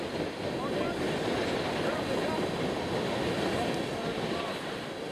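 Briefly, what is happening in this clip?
Empty coal hopper cars rolling past with steady wheel-on-rail clatter.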